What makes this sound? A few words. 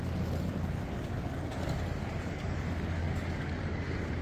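ship machinery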